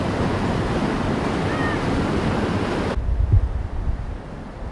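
River whitewater rushing over rock ledges at a waterfall, a loud steady rush that drops abruptly to a quieter rush about three seconds in. Wind buffets the microphone with a few low thumps after the drop.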